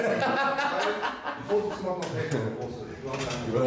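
A man chuckling and talking in low, broken phrases.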